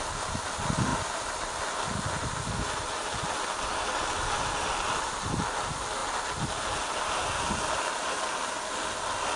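Borde self-pressurised petrol stove burning near full flow with a steady rushing hiss, heating a mess tin of water close to the boil. Several short low thumps of wind on the microphone break in through it.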